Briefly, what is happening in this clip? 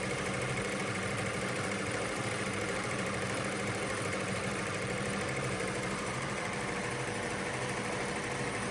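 ZSK multi-head commercial embroidery machine stitching at speed, a steady fast rattle of the needles.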